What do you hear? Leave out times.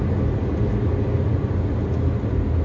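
Car engine and road noise heard from inside the moving car: a steady low rumble, with the engine note rising and falling slowly as the speed changes.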